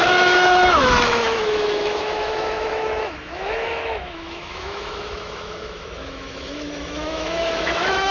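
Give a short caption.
Traxxas M41 RC speedboat's brushless electric motor whining at speed on a 6S battery, in throttle bursts.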